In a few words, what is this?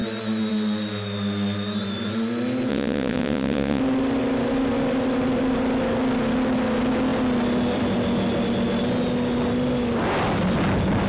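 drone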